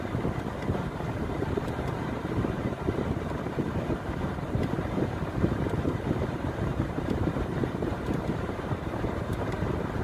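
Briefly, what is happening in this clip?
Hyundai Tucson idling with the air conditioning running, a steady low noise heard from inside the cabin.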